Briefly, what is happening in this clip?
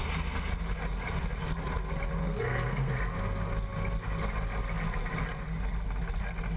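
Open-cockpit Mazda-engined MEV race car's engine running, heard from a roll-cage camera with wind noise on the microphone.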